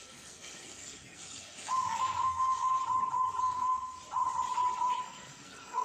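Zebra dove (perkutut) cooing: a long beaded coo on one steady pitch starting about two seconds in, a shorter one right after it, and another beginning near the end.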